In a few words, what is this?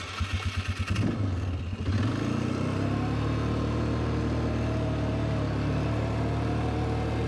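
ATV engine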